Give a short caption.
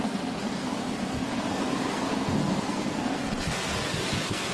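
Hurricane-force wind gusting, with a howling from above through the trees and wires and wind buffeting the microphone.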